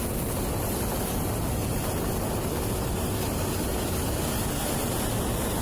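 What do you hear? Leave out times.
The diesel engine of a 710 EVO articulated four-wheel-drive tractor running steadily under load while pulling a six-tine paratill through the soil, a loud, even drone.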